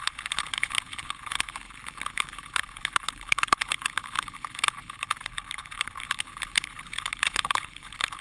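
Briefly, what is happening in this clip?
Dirt bike ridden over a rough, muddy trail, heard from a rider-mounted camera: the engine runs steadily under constant rattling and knocking from the bumps.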